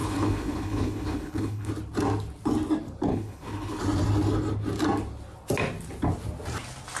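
Hand tool scraping and rubbing a small piece of wood, a rough scratchy sound for about six seconds with several sharper strokes, dying away in the last couple of seconds.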